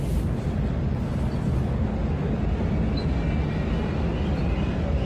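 Steady low rumble of harbourside ambience at a ferry pier, heavy in the bass and unbroken.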